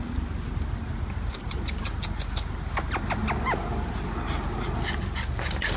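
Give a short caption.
Small dog walking in a four-wheeled dog wheelchair cart on a concrete sidewalk: scattered light clicks and rattles from the cart's frame and wheels and the dog's movement, over a low rumble.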